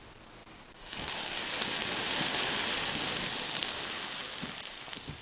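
Homemade sugar gunpowder in a tin can catching about half a second in and burning with a loud hiss as it shoots up a tall, sparking flame. The hiss fades over the last couple of seconds, with a few crackles as it dies down.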